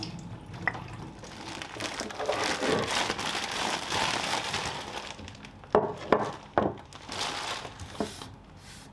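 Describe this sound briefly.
Kitchen tap running into a stainless steel sink as small glass jars are rinsed, with many short clinks and knocks of glass against glass and the sink.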